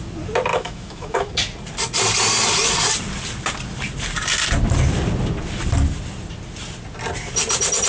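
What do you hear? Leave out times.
Tool-handling noises on a metal-topped workbench.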